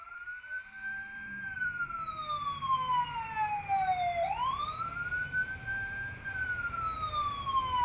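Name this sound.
siren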